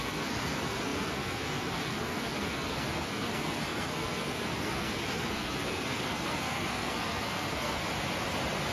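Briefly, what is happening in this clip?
Whitewater river rapids rushing over boulders: a loud, steady rush of water that starts abruptly at a cut and holds even.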